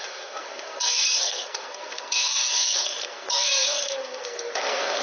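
Craftsman miter saw crosscutting thin white oak strips: three short cuts a little over a second apart, each a burst of the blade ripping through the wood, with the motor's whine falling away after the last one as the blade winds down.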